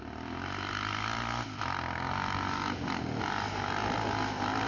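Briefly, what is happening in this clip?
Off-road rally race engines revving hard as vehicles pass one after another.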